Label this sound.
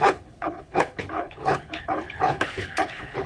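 file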